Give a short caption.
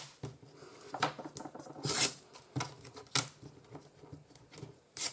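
Paper being torn along the edge of a deckle edge ruler and handled on a craft mat: an irregular run of short rasping rips, rustles and small clicks.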